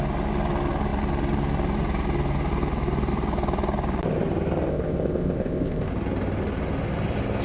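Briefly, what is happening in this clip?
Helicopter hovering close overhead on a long line, its rotor giving a steady rapid beat.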